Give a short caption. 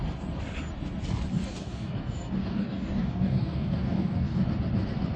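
Saxon IV K narrow-gauge steam locomotive and its train approaching along the track, a low steady rumble growing louder.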